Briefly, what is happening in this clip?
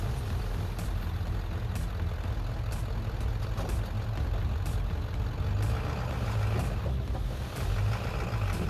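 1996 Ford F-Super Duty dump truck's 7.3 diesel engine running steadily with the dump bed raised, while the load of soil and stones slides out past the open tailgate.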